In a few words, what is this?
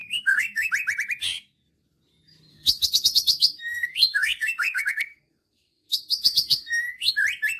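songbird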